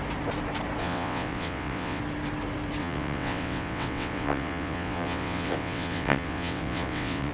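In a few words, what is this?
mechanical hum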